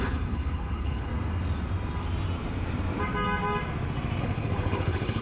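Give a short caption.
Busy street traffic with vehicle horns honking again and again, several horns of different pitches overlapping, over a steady rumble of engines.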